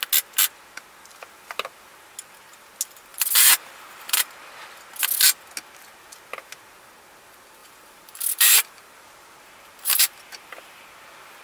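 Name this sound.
cordless drill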